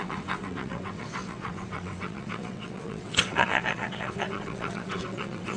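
Husky panting softly and quickly, an even run of about seven short breaths a second, with a faint click about halfway through.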